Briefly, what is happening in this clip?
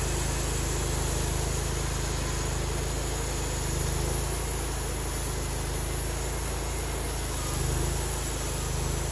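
Honda gasoline engine of a Mister Sawmill Model 26 portable bandsaw mill running steadily as the band blade cuts through hard, three-year-old red oak, with two brief dips in the sound.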